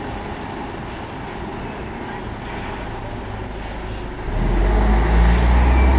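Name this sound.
fire engine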